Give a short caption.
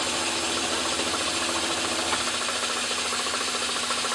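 Atlas Craftsman metal lathe running steadily, its drive and gears making a constant mechanical whine, while a parting tool is fed into the spinning quarter-inch hex brass stock to part off the gland nut.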